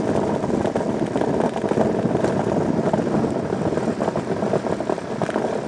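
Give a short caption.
Iceboat's steel runner skating fast over hard, clear pond ice.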